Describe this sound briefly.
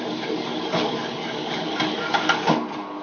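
Bench drill press running a 19 mm hole saw through a metal panel: a steady motor hum under a grinding cutting noise.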